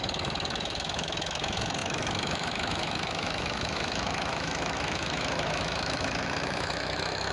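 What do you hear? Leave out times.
A vehicle engine running steadily under tyre and wind noise on a gravel road.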